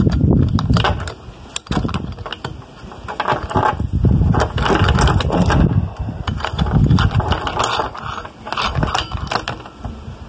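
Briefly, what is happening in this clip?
Steel saw chain links of a Stihl MS 194 T chainsaw rattling and clinking as the chain is handled and fitted around the clutch sprocket and onto the guide bar.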